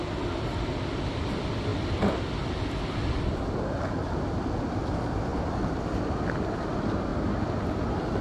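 Steady wind rushing over the microphone with a low rumble, and a single knock a little under two and a half seconds in.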